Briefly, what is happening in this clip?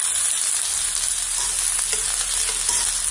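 Sliced vegetables (zucchini, carrot, lotus root, potato and oyster mushrooms) sizzling steadily on a hot griddle pan.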